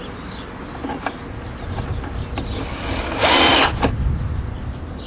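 Power drill driving a screw into a plastic bird-feeder perch: one short burst about three and a half seconds in, its motor whine rising quickly, after a few light clicks.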